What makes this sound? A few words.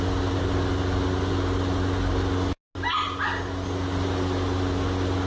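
puppy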